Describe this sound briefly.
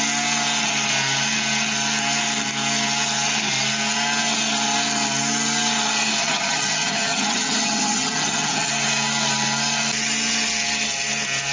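Petrol brush cutter (power scythe) running steadily while cutting grass.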